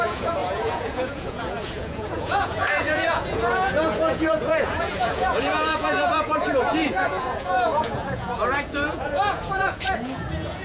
paris, versailles, market
vendors calling on busy market place in the morning time
international cityscapes - topographic field recordings and social ambiences
12 December 2009, ~14:00